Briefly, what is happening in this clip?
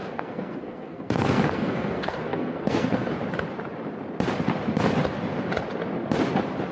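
Aerial firework shells bursting in quick succession, each sharp bang trailing off in a long rumbling echo.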